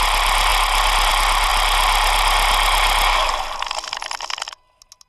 Engine Start
a DIY surface microphone pressed up against a Mazda 3 engine and starting it up. Sounds quite thin compared to if it was recorded off the surface.
engine, vibrate, vibrating